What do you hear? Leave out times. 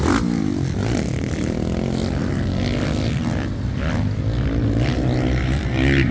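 Motocross dirt bikes racing past, their engines revving up and falling off as riders throttle through the turns and jumps.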